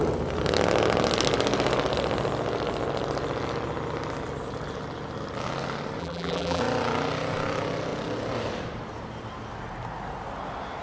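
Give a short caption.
Road traffic.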